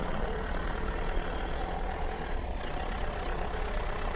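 Kubota MK5000 tractor's diesel engine idling steadily.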